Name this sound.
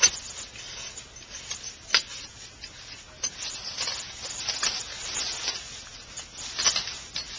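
leaf rustling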